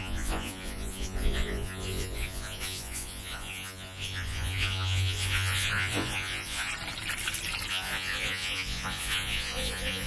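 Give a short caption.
Scallion pancakes deep-frying in a wide pan of hot oil: a steady sizzling and bubbling, with occasional clicks of metal tongs as the pancakes are turned.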